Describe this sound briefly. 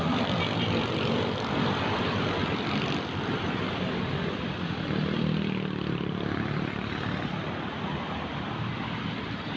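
Steady road traffic, cars and motorcycles driving past.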